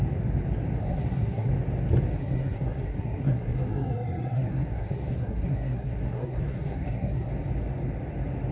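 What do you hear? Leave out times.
Car engine and road noise heard from inside the cabin in slow city traffic: a steady low hum.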